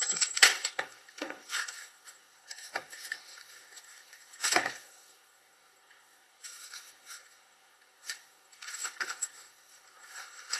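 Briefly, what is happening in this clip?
Hard plastic parts of a Dyson cordless stick vacuum being handled and worked on: scattered clicks, taps and knocks.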